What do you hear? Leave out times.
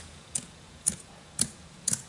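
Fingernails scratching and tapping on a plastic trigger-spray bottle of KH-7 stain remover: irregular runs of crisp clicks and scrapes, with brief pauses between runs.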